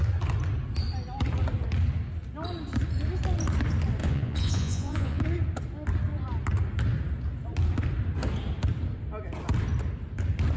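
Basketballs bouncing on a hardwood gym floor and smacking into hands as they are passed and caught: irregular sharp thuds, several a second, with voices in the background.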